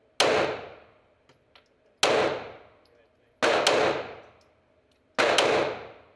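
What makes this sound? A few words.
pistol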